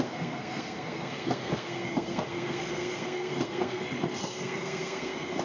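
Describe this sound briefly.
Electric train running on the track close by, with sharp wheel clicks over rail joints.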